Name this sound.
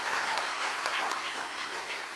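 applause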